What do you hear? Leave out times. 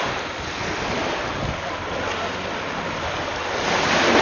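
Surf washing onto a sandy beach, with wind rushing over the microphone.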